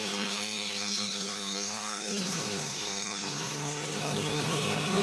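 Several small two-stroke moped engines buzzing together, their pitches wavering slightly up and down.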